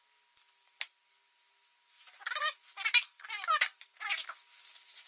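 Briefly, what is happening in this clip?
Raw bacon strips being handled and pressed over an upturned bowl on a plate: intermittent short bursts of handling noise with light clicks, separated by quieter gaps.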